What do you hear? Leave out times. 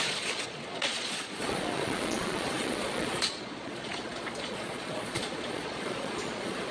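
Dry cut branches and twigs crackling, rustling and snapping as brush is dragged and cleared.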